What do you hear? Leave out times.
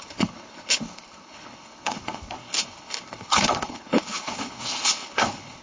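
Machete blade working split bamboo slats: a string of sharp chopping knocks.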